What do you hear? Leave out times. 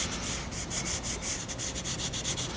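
Pencil scratching over sketchbook paper in rapid, continuous scribbling strokes, faint.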